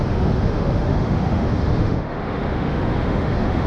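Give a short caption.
Steady rush of falling water from Vernal Fall, heard as an even, unbroken noise.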